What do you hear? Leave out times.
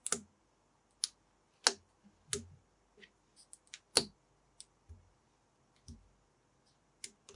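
Small plastic building bricks being pressed and snapped together by hand: sharp, irregular clicks, sometimes several in quick succession.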